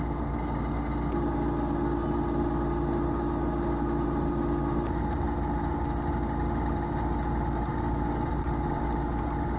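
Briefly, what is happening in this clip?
Scattered keystrokes on a Royal Kludge RK71 mechanical keyboard with linear red switches.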